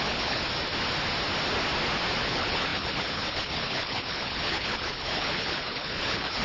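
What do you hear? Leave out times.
Loud, steady static hiss that covers everything, with no other sound to be picked out.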